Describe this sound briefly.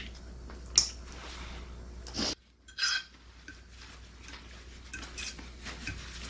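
Cutlery clinking and scraping against plates during a meal.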